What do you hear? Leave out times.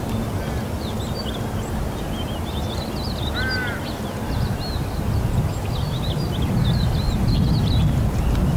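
Small birds chirping and twittering in many short notes over a constant low rumble.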